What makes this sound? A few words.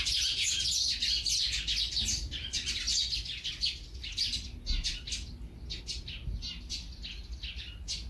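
songbird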